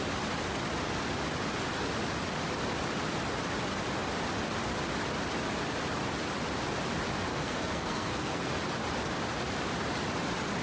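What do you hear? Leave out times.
Steady rushing of flowing river water, an even noise with no breaks.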